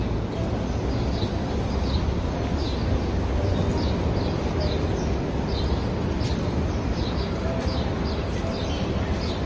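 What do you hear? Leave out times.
City street traffic noise, steady and moderate.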